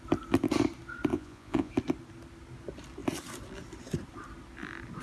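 Handling noise of a sneaker being turned and prodded by hand: scattered clicks, taps and crinkles of the paper stuffing, thickest in the first two seconds, over a faint steady hum.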